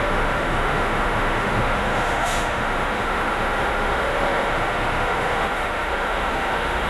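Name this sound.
truck engine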